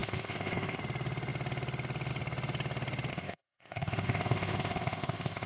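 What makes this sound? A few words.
boat engine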